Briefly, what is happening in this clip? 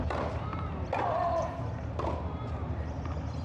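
Tennis ball struck with rackets during a rally.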